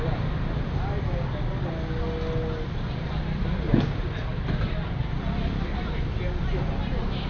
Caishi St., Changhua City - walking in the Street
Walking in the market, walking in the Street
Changhua County, Taiwan, 19 January 2017